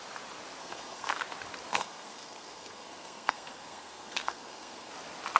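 Slow footsteps on a tarmac driveway: soft clicks and scuffs about once a second, some in quick pairs, over a faint hiss.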